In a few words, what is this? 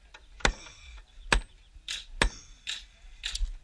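knocking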